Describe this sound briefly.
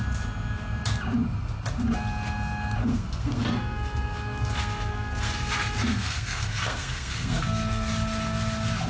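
MPCNC stepper motors whining through about five short jog moves, each a steady tone of its own pitch that starts and stops with a click.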